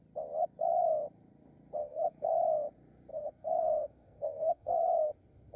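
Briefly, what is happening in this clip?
Spotted dove cooing over and over: short groups of low coos repeated with brief gaps between phrases.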